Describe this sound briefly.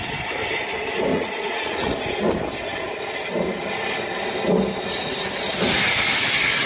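Narrow-gauge steam tank locomotive Lyd standing with steam up.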